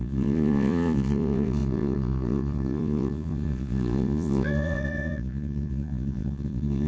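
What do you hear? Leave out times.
Lifted four-wheeler (ATV) on tall mud tires, its engine revving up and down as the throttle is worked to hold a long wheelie through shallow water.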